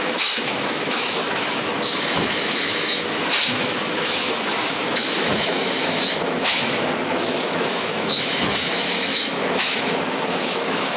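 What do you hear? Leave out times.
Industrial machine running.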